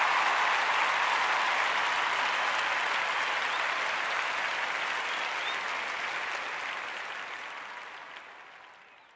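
Crowd applause, a steady even clapping that fades out over the last few seconds to silence.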